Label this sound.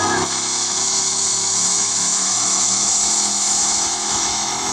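pulling engine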